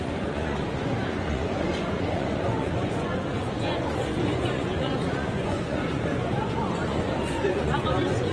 Istanbul Soundscape, Sunday 16:40 Tunel
soundscape on Sunday at 16:40 Tunel, for New Maps of Time workshop